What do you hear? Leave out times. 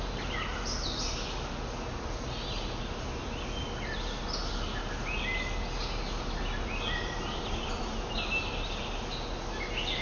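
Sliced onions sizzling and crackling in hot oil in a wok as they fry, with irregular spits and pops that start as the onions go in. A steady low hum runs underneath.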